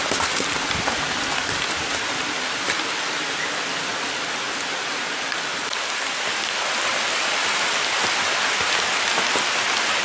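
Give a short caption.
A steady, even hiss like light rain pattering, with faint scattered ticks through it.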